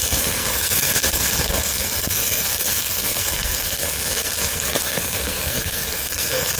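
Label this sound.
frying food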